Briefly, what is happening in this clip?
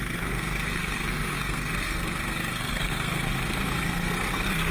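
Small go-kart engine running under throttle.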